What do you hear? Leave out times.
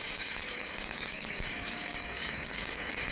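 Stick welding arc crackling and sizzling steadily as a bead is laid in steel.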